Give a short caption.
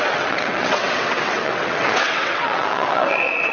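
Ice hockey play in an indoor rink: a steady haze of skate and crowd noise broken by frequent sharp cracks and thuds of sticks and puck against the ice and boards.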